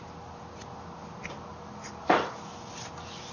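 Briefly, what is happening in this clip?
Soft hand sounds of a foot oil massage.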